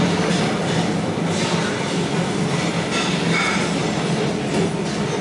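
Steady, loud machine roar of kitchen ventilation around a buffet oven, with light clinks of dishes and cutlery and one short, clear ring about three and a half seconds in.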